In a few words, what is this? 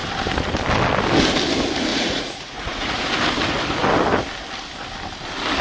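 wind noise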